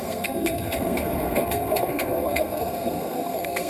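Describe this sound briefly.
Underwater sound of a scuba diver's exhaled air bubbling out while his regulator is out of his mouth, over a steady low drone of the pool water, with many small clicks.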